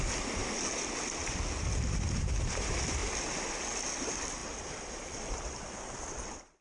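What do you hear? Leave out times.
Small lake waves lapping and splashing, with gusts of wind buffeting the microphone.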